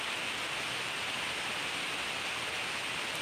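Steady background hiss during a pause in talking, even throughout with no other events.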